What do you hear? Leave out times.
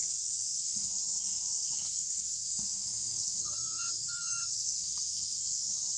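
Steady high-pitched drone of insects.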